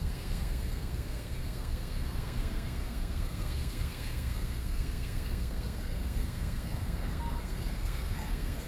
野柳地質公園, New Taipei City - Outside the restaurant kitchen
Outside the restaurant kitchen
New Taipei City, Taiwan, 25 June 2012, ~17:00